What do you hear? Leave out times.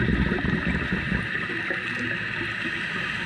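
Scuba regulator exhaust bubbles heard underwater through the camera housing.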